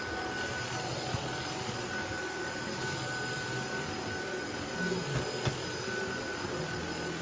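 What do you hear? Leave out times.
Hoover Evolve stick vacuum running steadily, its motor giving a constant high whine, with a few sharp clicks as grains of rock salt are sucked up.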